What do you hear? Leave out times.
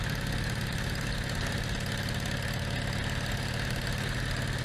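Harley-Davidson Iron 1200's 1200 cc V-twin engine running steadily as the motorcycle is ridden, over a steady rush of wind and road noise.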